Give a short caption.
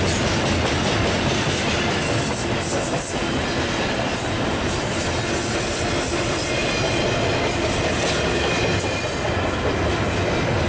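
Double-stack intermodal freight cars rolling past at speed: a steady loud rumble and clatter of steel wheels on rail.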